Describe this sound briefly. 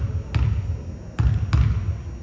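Basketball bouncing on a gym floor: five sharp thuds at uneven spacing.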